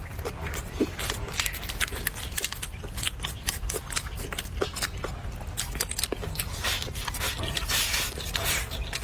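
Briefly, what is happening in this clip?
Close-up mouth sounds of eating a bowl of hot and sour noodles: slurping noodles and chewing, a dense run of sharp wet smacks and clicks, over a low steady rumble.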